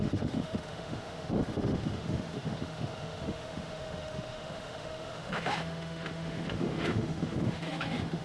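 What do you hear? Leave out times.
An engine running steadily.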